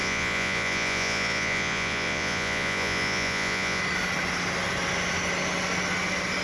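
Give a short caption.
Diesel engines of road-paving machinery running steadily: an asphalt paver fed by a tipper truck.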